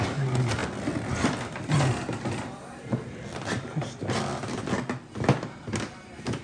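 Footsteps on a wooden floor at a walking pace, about two knocks a second, with a faint indoor murmur behind them.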